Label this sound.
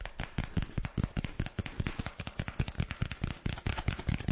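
cardboard tapping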